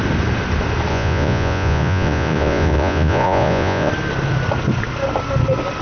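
Wind rushing over the microphone with the low, steady running of a small motorcycle's engine while riding along.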